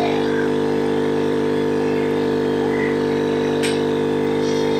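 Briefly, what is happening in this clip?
Steady hum of aquarium equipment, several held tones together.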